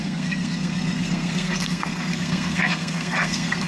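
Mitsubishi L300 pickup's engine running at a low, steady drone as the truck crawls through deep mud, with a few brief sharp noises about two to three and a half seconds in.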